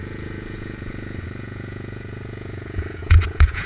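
Stomp pit bike's small single-cylinder four-stroke engine idling steadily, with two loud short thumps near the end.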